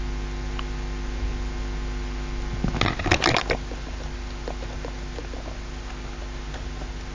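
A quick run of computer keyboard keystrokes, about half a dozen sharp clicks within a second, about two and a half seconds in, with a few faint taps after. A steady low electrical hum runs underneath.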